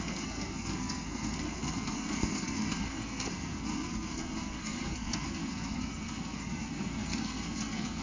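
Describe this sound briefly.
Tractor engine running while its front-mounted reaper-binder cuts standing grain, with a dense, rapid clatter from the cutter bar and binding mechanism over the engine. It grows a little fainter as the tractor moves off.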